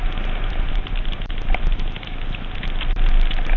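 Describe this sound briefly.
Mountain bike descending a dirt singletrack at speed, picked up by a camera riding along: a constant rumble of tyres and jolts with low buffeting, broken by many irregular sharp clicks and rattles as the bike rides over roots and rocks.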